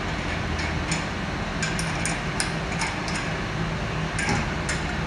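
Lug nuts being threaded by hand onto a Volkswagen GTI's wheel studs: light, irregular metallic clicks and ticks over a faint steady hum.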